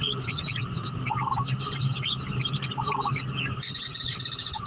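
Outdoor chorus of birds and insects: a steady high insect whine, a short low call repeating about every second and a half, and scattered high chirps. About three and a half seconds in, a loud rapid chattering trill lasts about a second.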